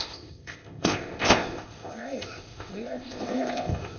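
Hotel room door's latch and handle clicking, then two loud clunks about a second and one and a half seconds in as the door is pushed open. A woman's voice follows, drawn-out and gliding in pitch.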